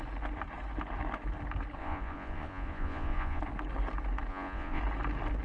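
Mountain bike ridden over a wet, rough dirt trail, recorded on the bike's action camera: a steady low rumble of wind and vibration on the microphone with frequent quick clicks and rattles from the bike over the ground.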